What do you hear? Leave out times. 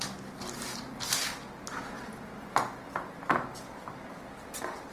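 Brown-paper pattern pieces rustling and a clear plastic ruler, pencil and tape being handled and set down on a drafting table: soft paper rustles broken by a few sharp clicks and knocks.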